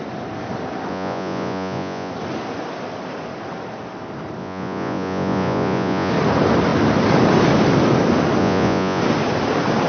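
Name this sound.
ocean surf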